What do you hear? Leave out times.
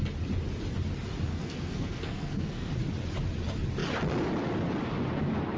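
Thunderstorm: thunder rumbling over steady rain.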